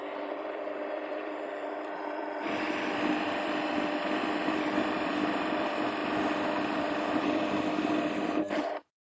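Variable-speed mini lathe with a 550-watt motor taking a 10 thou cut in cold rolled steel at 400 RPM with a high-speed steel tool: a steady motor whine with cutting noise, the lathe working at about the limit of its power. It grows a little louder and coarser about three seconds in and stops abruptly near the end.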